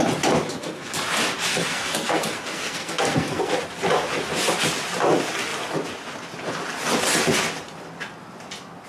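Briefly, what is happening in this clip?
Fabric camouflage kayak cover rustling and crinkling as it is pulled and smoothed down over a plastic kayak hull. It comes in irregular bursts, with a few louder knocks of handling.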